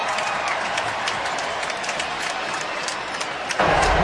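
Stadium crowd noise: steady cheering and clapping from the stands after a touchdown. A low rumble comes in shortly before the end.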